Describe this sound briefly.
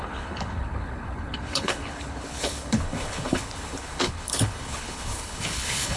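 Steady outdoor background rumble.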